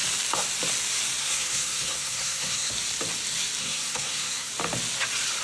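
Sliced onions and capsicum sizzling steadily in hot oil in a frying pan while being stir-fried with a wooden spatula. Irregular light knocks and scrapes come from the spatula against the pan.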